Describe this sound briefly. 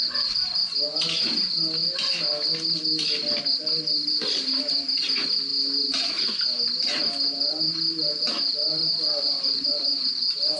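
Crickets chirping in a steady, high, pulsing trill. Under it are scattered clicks and a fainter pitched sound that rises and falls in short phrases.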